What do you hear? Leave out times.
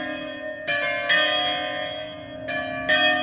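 Four 1928 Angelo Bianchi bronze church bells, tuned C, D, E-flat and F, ringing a full-swing Ambrosian peal (distesa) on their wheels.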